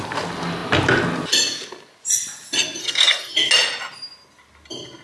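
Kitchenware clinking: metal utensils knocking against pots and dishes, about half a dozen sharp clinks, each with a short high ring.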